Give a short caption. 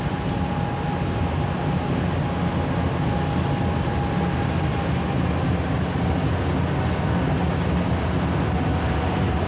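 Train rolling by: a steady rumble that grows gradually louder, with a few faint thin high tones above it.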